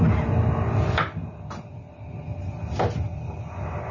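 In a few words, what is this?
kitchen sink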